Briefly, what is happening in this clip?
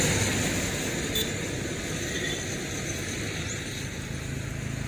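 Road traffic passing on a highway.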